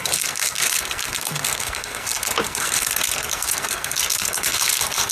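Wooden pestle crushing and grinding chili paste in a wooden mortar, mixed with the crinkling of a small plastic bag as peanuts are tipped out of it into the mortar. Dense, irregular crackling throughout.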